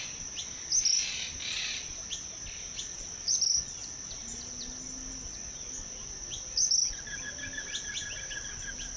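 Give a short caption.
Rural dusk ambience: a steady high-pitched insect trill held throughout.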